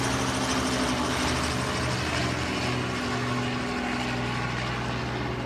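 News helicopter flying overhead: a steady rotor chop and engine drone, growing gradually quieter as it passes.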